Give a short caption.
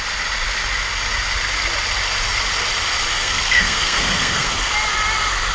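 Steady rush and splash of water from a small artificial rock waterfall pouring into a lazy river.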